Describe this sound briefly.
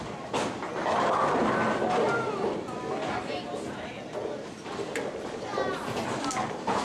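Busy bowling alley: voices of children and adults chattering, with a few sharp knocks of bowling balls and pins.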